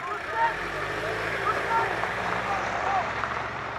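Engine of a wheeled armoured vehicle running steadily as it drives off along a dirt track, a low hum that settles in about a second in.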